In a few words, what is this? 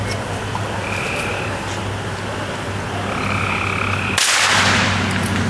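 blank pistol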